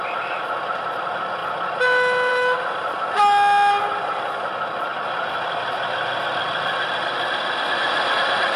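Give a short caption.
DCC sound decoder in a model of the prototype diesel locomotive Falcon, playing its recorded diesel engine through the model's small speaker. The engine comes in suddenly and runs steadily.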